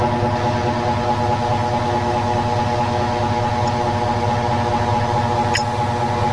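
A steady, loud mechanical drone with a low hum and a constant pitch, like a motor or engine running, that cuts off suddenly near the end. There is a single sharp click about five and a half seconds in.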